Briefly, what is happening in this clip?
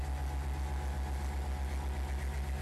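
Engine of a 2.5-tonne ride-on compactor roller running steadily while compacting a gravel path, with a deep, fast, even pulsing.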